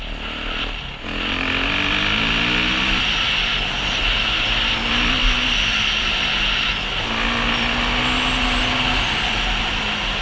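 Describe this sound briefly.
Kawasaki dirt bike engine under way, heard from the bike itself: its pitch climbs and drops again and again as it revs up through the gears, over a steady rushing noise.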